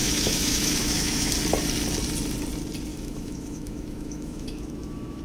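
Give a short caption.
Oil sizzling in a hot nonstick pan of roasted broccoli and carrot pieces as they are tipped out onto a plate, with a few faint taps.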